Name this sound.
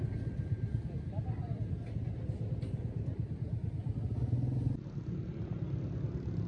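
engine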